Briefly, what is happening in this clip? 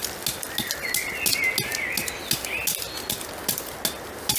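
Hatchet chopping into a log.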